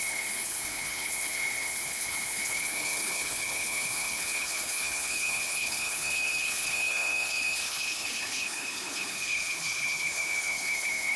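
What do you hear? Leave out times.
Jetjoe 1400 model jet turbine engine running at about 150,000 rpm on its test stand: a steady, loud high-pitched whine over a rushing hiss.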